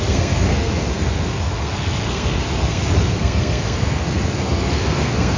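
Falcon Heavy rocket launch rumble heard from about 23 miles away: a steady, low, noisy rumble with no distinct strokes.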